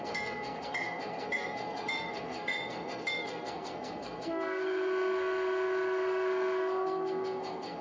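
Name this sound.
train horn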